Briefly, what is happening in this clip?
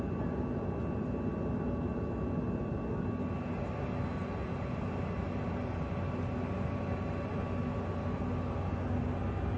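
Steady cabin noise of a CRJ-200 regional jet at cruise: the drone of its rear-mounted turbofan engines and the rush of air past the fuselage, with several steady hum tones running through it.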